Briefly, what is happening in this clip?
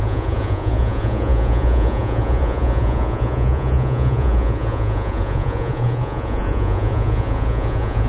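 Belarus tractor's diesel engine running steadily and hard under heavy load while pulling a loaded sugarcane trolley.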